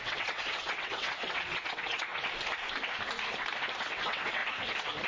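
Audience applauding steadily, a dense roomful of clapping that marks the end of a talk.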